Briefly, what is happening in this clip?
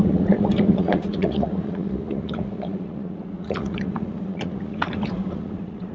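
Bass boat's electric bow-mount trolling motor running with a steady low hum, with water lapping against the hull and scattered small splashes and ticks.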